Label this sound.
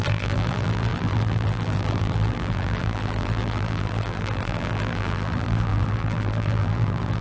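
wind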